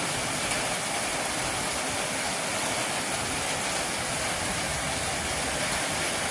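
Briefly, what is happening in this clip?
Heavy rain falling steadily, a constant rushing hiss of water.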